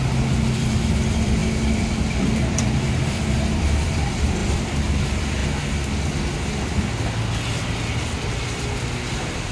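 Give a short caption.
Randen electric tram pulling away past the depot tracks.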